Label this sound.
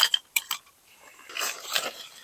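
waves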